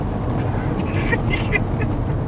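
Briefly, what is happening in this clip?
Steady low rumble of a Lexus IS200's two-litre engine and road noise heard from inside the cabin while driving.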